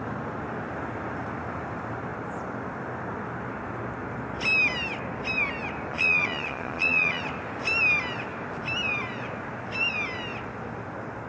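Juvenile red-shouldered hawk calling: a series of seven squealing cries, each sliding down in pitch, about one a second, starting about four and a half seconds in. A steady background noise runs underneath.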